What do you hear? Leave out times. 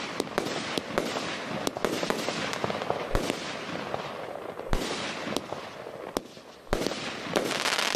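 A 77-shot, 25 mm calibre combined multi-effect firework cake firing shot after shot.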